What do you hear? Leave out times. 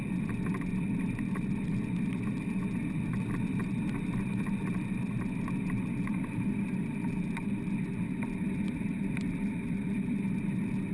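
Steady rumbling of a dryland dog rig's wheels rolling over wet beach sand at running speed, with a few light ticks now and then.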